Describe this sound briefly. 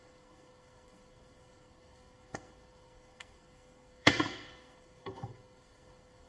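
Workbench handling noise.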